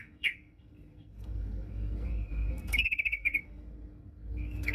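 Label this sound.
bulbul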